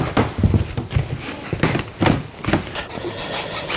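Foam flooring underlay being rolled out and pressed down by hand: soft scattered rustling and scuffing with a few light knocks.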